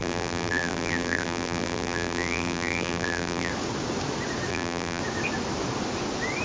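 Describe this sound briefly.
Many short bird chirps, scattered and irregular, over a steady rushing hiss of flowing stream water.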